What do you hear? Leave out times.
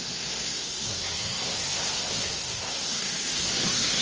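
A self-service car wash's high-pressure spray wand hissing as water is sprayed onto a car, over a steady low hum.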